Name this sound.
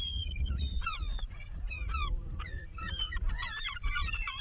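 gull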